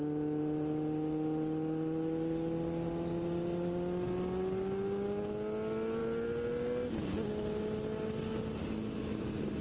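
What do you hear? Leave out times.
Sport motorcycle engine accelerating, rising in pitch through the revs.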